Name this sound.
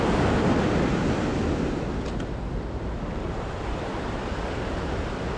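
waves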